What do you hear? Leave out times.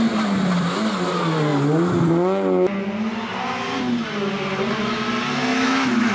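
Slalom car's engine revving hard and easing off as it weaves through cones, the pitch repeatedly climbing and dropping with lifts and gear changes, with tyres squealing.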